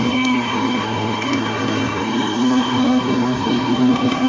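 Steady machine hum: a low tone that pulses regularly, under a few thin, steady high-pitched whines.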